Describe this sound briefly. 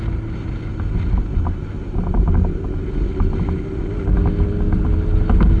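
Motorcycle engine running at a steady cruise.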